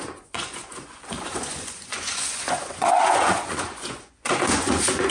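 Hard plastic parts of a portable bucket toilet being handled and pushed together: the white inner bucket scraping and knocking against the gray plastic frame in irregular bursts, louder about three seconds in and again near the end.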